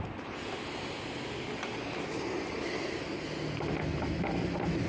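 Steady background noise, with a low hum coming in about halfway through. A few sharp clicks and knocks near the end come from a car-wash vacuum motor being handled as it is taken off its housing.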